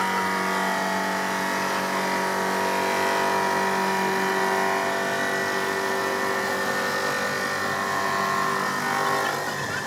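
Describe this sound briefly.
A motor-driven machine running steadily, a constant hum made of several steady tones.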